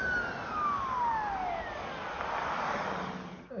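Emergency vehicle siren wailing, one slow rise and fall in pitch, over a steady hiss of street noise. It stops abruptly near the end.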